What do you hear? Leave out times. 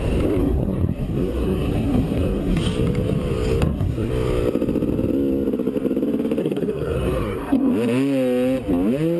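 Two-stroke Honda dirt bike engine under hard riding, heard from a helmet-mounted camera. The pitch rises and falls over and over as the throttle is opened and shut through the gears.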